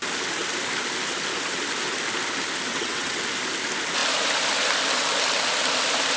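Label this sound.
stream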